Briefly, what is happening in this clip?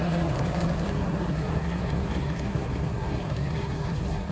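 Diesel locomotive engine running close by: a steady heavy rumble.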